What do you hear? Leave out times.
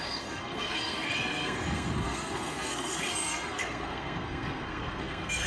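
VL10K electric locomotive passing with a long container freight train, the wagons rolling by on the rails in a continuous loud rumble.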